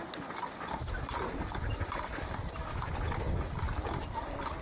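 Hand water pump being worked: irregular clanks and knocks of the pump handle, with a low rumble from about a second in.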